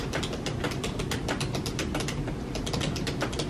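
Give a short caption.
Typing on a computer keyboard: a few scattered key clicks.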